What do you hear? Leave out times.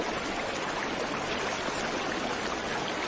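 A river running: a steady, even rush of flowing water that does not change.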